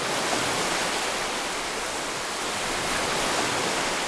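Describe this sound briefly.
Ocean waves washing over rocks.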